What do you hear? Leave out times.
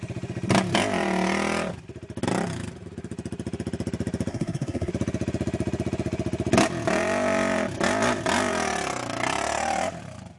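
Suzuki LTR450 quad's single-cylinder four-stroke engine revving hard and easing off again and again as it climbs a steep rutted dirt trail, with knocks and clatter from the machine over the ruts.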